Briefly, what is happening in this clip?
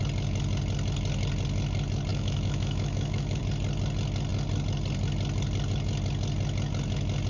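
Muscle car engine idling in a large, echoing room.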